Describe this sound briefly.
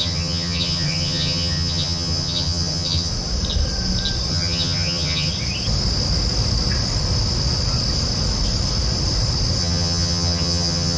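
Evening insect chorus: a steady high-pitched drone.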